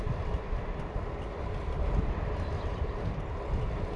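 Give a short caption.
Steady rolling rumble of a bicycle ride, with tyres on the path and wind on the microphone.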